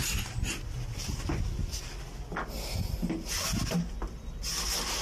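Handling sounds: a cloth bag and fabric rustling and rubbing against a wooden crate, with several light knocks.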